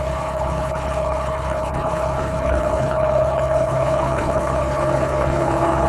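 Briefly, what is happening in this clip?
Ferrari 430 Scuderia's 4.3-litre naturally aspirated V8 idling steadily.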